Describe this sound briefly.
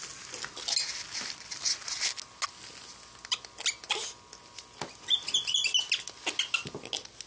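Spider monkey rummaging in wood-shaving bedding and handling a toy: scattered rustles, scratches and sharp clicks.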